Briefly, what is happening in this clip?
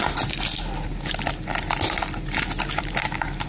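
Fingers picking at and peeling the seal off a small cardboard toy box, with scattered small clicks and crinkles.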